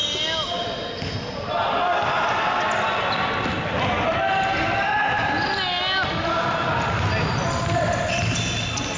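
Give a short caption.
Basketball game on a wooden indoor court in a large, echoing hall: the ball bouncing, sneakers squeaking and players calling out.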